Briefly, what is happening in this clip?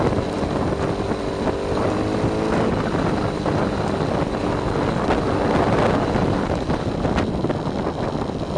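Wind rushing over the microphone and tyres rumbling on asphalt as a Catrike Speed recumbent trike descends fast, with a faint whine that rises and falls in pitch several times.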